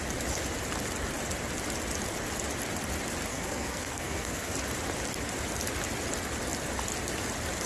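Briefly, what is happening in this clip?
Steady rain falling: an even hiss with scattered drop ticks.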